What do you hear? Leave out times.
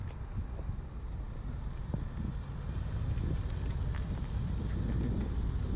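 Wind buffeting the microphone: a steady low rumble with hiss and no engine note.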